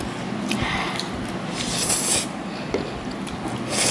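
Mouth sounds of people eating very spicy instant noodles: two loud hissing rushes of air through the mouth, about two seconds apart, with a short light click between them.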